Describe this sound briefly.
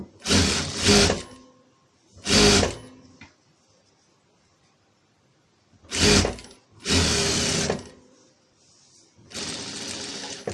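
Electric domestic sewing machine stitching in several short bursts with pauses between, the last run quieter, as it tacks sheer organza sari fabric down onto a cushion cover.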